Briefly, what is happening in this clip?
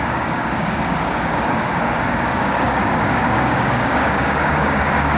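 Road traffic.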